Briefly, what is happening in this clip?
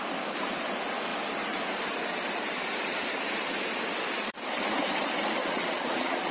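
A shallow, rocky river rushing and splashing over stones in a steady wash of moving water.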